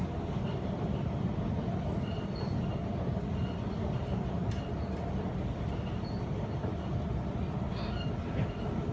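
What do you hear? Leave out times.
Singapore MRT train running, heard from inside the carriage: a steady rumble of wheels and running gear.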